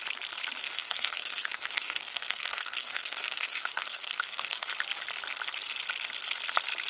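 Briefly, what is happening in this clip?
A whole fish frying in a pan: a steady sizzle full of fine crackles.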